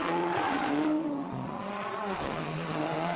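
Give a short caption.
Rally car engines revving hard through corners, the pitch climbing and dropping again and again with throttle and gear changes.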